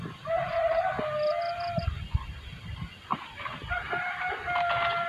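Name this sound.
rooster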